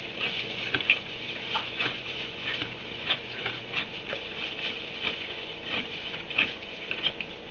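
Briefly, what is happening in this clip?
Irregular small clicks and rustling in a barn stall's straw bedding, over a faint steady electrical hum.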